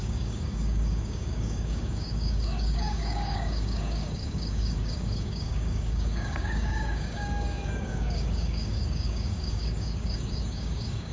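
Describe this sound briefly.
Outdoor ambience.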